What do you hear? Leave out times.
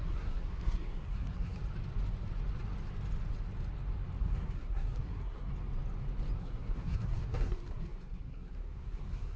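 Ashok Leyland Ecomet 1214 truck's diesel engine and road noise heard inside the cab while driving, a steady low rumble with occasional knocks and rattles.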